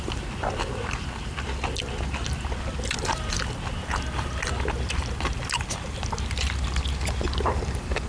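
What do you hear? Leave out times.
Close-miked eating sounds of several people biting into and chewing steamed pheasant dumplings and pickled side dishes: wet mouth noises and many short clicks, over a low steady hum.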